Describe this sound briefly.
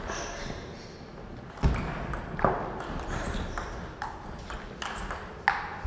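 Table tennis rally: the celluloid-type ball clicking sharply off paddles and table in quick irregular succession, with a few heavier low thuds among the clicks.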